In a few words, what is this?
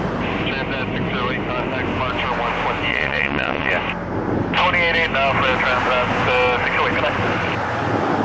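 jet airliner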